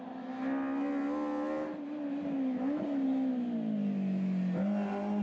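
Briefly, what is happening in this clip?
Historic rally car engines at full throttle on a tarmac stage, the pitch climbing through the revs and dropping at each gear change or lift for corners.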